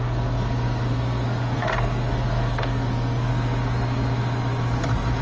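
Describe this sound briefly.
A few scattered clicks of laptop keyboard keys pressed during start-up, over a steady low hum.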